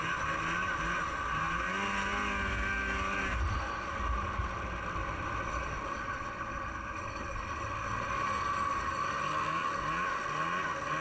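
1989 Arctic Cat Jag 440 snowmobile's fan-cooled two-stroke twin under way, running hard. Its pitch climbs about one and a half seconds in and drops back, then rises and falls in several short sweeps near the end as the throttle is worked.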